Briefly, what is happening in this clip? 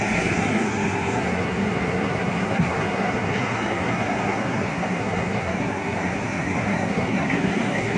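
Tata Hitachi Zaxis 220 excavator's diesel engine running steadily under working load as it digs rock and earth.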